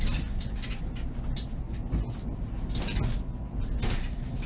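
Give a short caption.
Inside a SOR NB 12 city bus under way: the engine's steady low drone with constant rattling and creaking of the body and fittings.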